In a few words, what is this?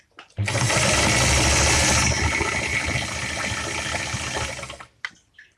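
sewing machine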